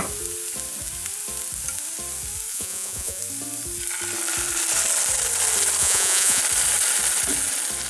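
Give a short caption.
Chopped green onions (negi) frying in sesame oil in a frying pan: a loud, steady sizzle, with a wooden spatula stirring and scraping the pan now and then.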